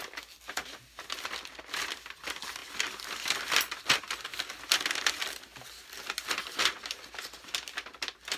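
White packing wrap crinkling and crackling as it is unwound and pulled away by hand, in irregular bursts of rustling.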